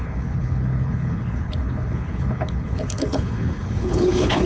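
Small metallic clicks from snap ring pliers working a snap ring on a T56 transmission mainshaft, then a short metallic rattle near the end as metal parts clink together, over a steady low hum.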